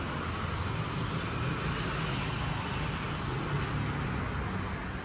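Steady running noise of a moving vehicle: a low rumble with a hiss above it.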